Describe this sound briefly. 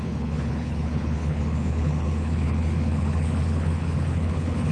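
Cummins ISM diesel engine of a 2001 Gillig Phantom transit bus with Allison B400R transmission, cruising at freeway speed, heard from inside the cabin with road noise.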